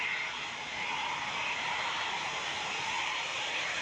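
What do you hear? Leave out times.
Boeing KC-767J's twin General Electric CF6 turbofans running at low taxi thrust: a steady jet hiss and whine with no change in power.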